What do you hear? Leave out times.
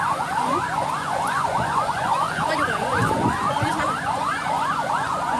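Several emergency-vehicle sirens sounding at once, their rapid rising-and-falling yelps overlapping continuously.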